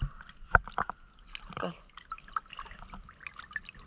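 Water sloshing and small splashes around people wading chest-deep, with scattered sharp clicks, a few of them about a second in.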